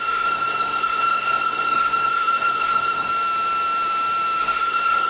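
Cessna 172 Skyhawk's stall-warning reed horn sounding as one steady high whistle over a steady hiss of cabin noise, its pitch rising slightly near the end. The horn is the sign of the wing at a high angle of attack at low airspeed, with the yoke held back on the landing rollout.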